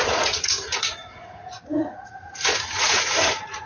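Plastic bags and snack wrappers rustling and crinkling as they are handled, with a quieter pause in the middle.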